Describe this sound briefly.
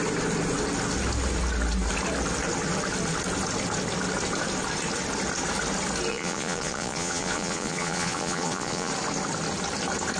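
Curry gravy boiling in a kadai, a steady bubbling with fine crackle, as fried rohu fish pieces are slipped into it one by one.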